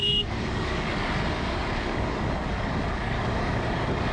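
Motorcycle riding noise, a KTM 390 Adventure's single-cylinder engine running under steady wind and road noise. A short horn beep is cut off about half a second in.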